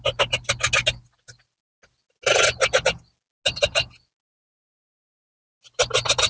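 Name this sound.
screwdriver on tape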